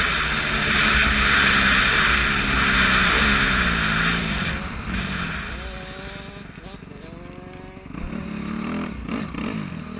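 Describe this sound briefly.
Honda CRF250R four-stroke single-cylinder dirt bike engine at speed, with wind noise on the helmet. The revs fall away as the bike slows, and it runs at low, wavering revs with a couple of low thumps.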